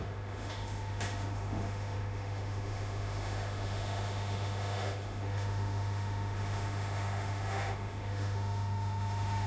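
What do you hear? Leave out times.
Freshly oiled electric hair clippers buzzing steadily as they trim the hair at the sides, swelling louder at times as they work close to the ear.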